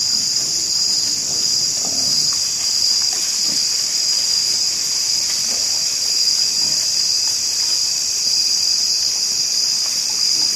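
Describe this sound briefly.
Steady high chorus of crickets and other insects at dusk.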